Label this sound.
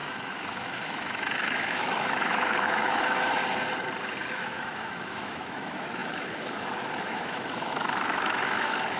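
helicopter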